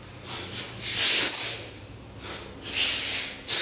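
Forceful hissing breaths blown out through the nose, about five in a row, each well under a second, as in a yoga breathing exercise.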